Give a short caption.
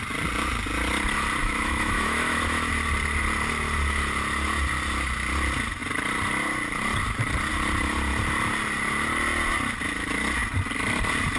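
Dirt bike engine revving up and down as the bike is ridden over a rough, rooty trail, with clattering knocks from the bumps.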